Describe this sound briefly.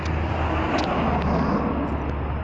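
A car driving past on the street.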